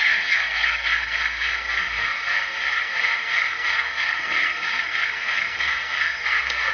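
ESU LokSound sound decoder in an Atlas N scale C-628 diesel model playing its idling diesel engine sound through the tiny onboard speaker: a steady, thin rumble with almost no bass.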